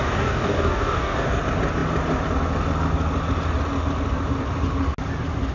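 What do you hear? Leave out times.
Sri Lanka Railways Class S10 diesel multiple unit running past, its diesel engine droning steadily along with the wheels on the rails.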